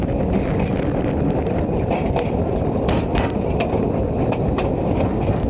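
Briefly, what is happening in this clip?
Narrow-gauge railway wagons rolling along the track: a steady rumble from the wheels with scattered clicks and clanks from the rail joints and the chain couplings.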